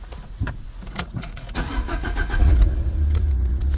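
A few sharp clicks, then a car's starter cranking with a whine until the engine catches about two and a half seconds in with a brief loud burst and settles into a steady idle.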